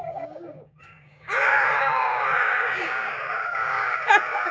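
Talking Dash and Jack-Jack action figures playing their recorded voices and baby sounds through their small speakers. The sound gets loud and busy about one and a half seconds in, with a child laughing along.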